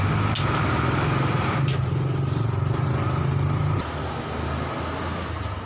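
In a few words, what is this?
vehicle engine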